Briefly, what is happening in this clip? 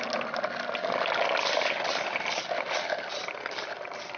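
Wheels of a toy tractor and its soil-loaded trolley rolling and scraping over gritty concrete as they are pushed along.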